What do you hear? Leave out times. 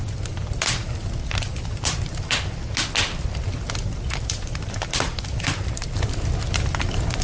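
Wood fire crackling.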